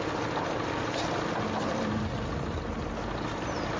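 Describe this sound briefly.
Pontoon boat's outboard motor idling steadily at the dock.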